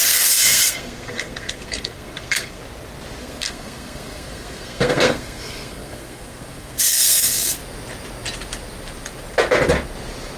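Pressurised refrigerant hissing out of a charging hose fitting in two short bursts: one lasting about a second at the start, a briefer one about two-thirds of the way in. Small clicks and two heavier knocks from the fittings and hose being handled come in between.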